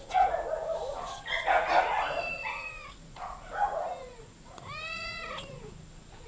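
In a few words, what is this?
cat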